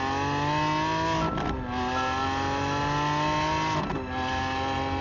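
V12 sports-car engine accelerating hard through the gears. Its pitch climbs, drops at an upshift about one and a half seconds in, climbs again, and drops at a second upshift about four seconds in.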